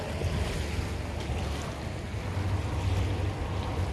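Wind noise on the microphone over small waves lapping at a pebbly shore, a steady low rustle and wash with no distinct events.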